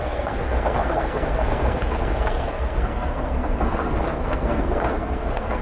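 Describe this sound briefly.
Road noise inside a vehicle driving on a gravel road, with an open side window: a steady low rumble and tyre noise, with scattered sharp clicks and rattles.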